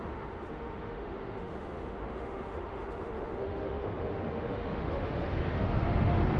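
Boeing 747-8 freighter's four GEnx turbofans spooling up with a rising whine. The engine noise grows louder over the last few seconds as thrust builds for the takeoff roll.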